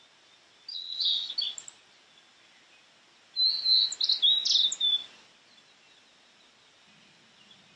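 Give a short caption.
Blue-and-white flycatcher (sulingan laut) singing.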